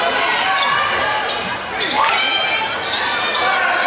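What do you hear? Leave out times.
Live sound of a basketball game in a gymnasium: the ball bouncing on the court amid the voices of players and spectators, echoing in the large hall.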